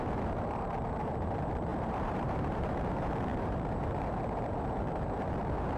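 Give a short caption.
Wind rushing over the microphone of a small camera strapped to an RC foam plane in flight.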